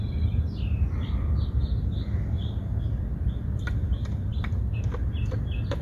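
Birds chirping over and over in short calls, above a steady low rumble. From about four seconds in, sharp clicks come between the chirps.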